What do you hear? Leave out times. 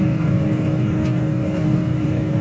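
Tractor engine running steadily under load while pulling a working round baler, heard from inside the cab as an even hum with a held tone.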